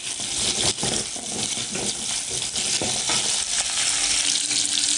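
Sliced red onions sizzling in hot cooking oil in an aluminium pot, stirred with a plastic spatula that gives a few short scrapes and taps against the pot.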